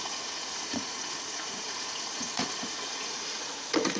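Ground beef simmering quietly and steadily in a covered frying pan on the stove. A few faint clicks come through, with a small cluster of light knocks near the end.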